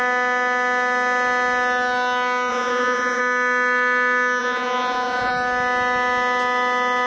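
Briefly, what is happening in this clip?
TIG welding arc from a Weiro SuperTIG 315EX inverter welder, pulsed at a high pulse frequency, giving a loud steady buzzing tone.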